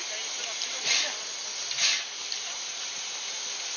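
ČSD class 555.0 steam locomotive standing, its steam hissing steadily, with two louder puffs of steam a second apart.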